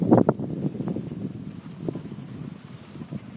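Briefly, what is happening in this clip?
Wind buffeting the microphone while a Nissan X-Trail drives slowly over a bumpy, overgrown dry-grass meadow, with irregular thumps from the rough ground.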